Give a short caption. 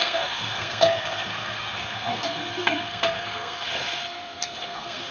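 A spoon scraping and knocking inside a steel bowl as it is emptied into a steel kadai: repeated sharp metallic clicks, with the bowl ringing in a steady tone between them, over a hiss of frying that slowly fades.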